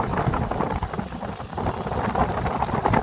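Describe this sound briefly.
Wind rushing and buffeting over the microphone of a moving motorbike, a rough noise that swells and dips, with the hum of the ride underneath.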